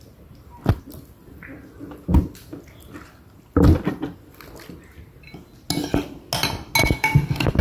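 A raw plucked duck being handled on a wooden chopping block: a few separate knocks and soft wet handling sounds. Then, from about five and a half seconds in, a quick run of clinks and scrapes from a porcelain bowl being picked up and handled.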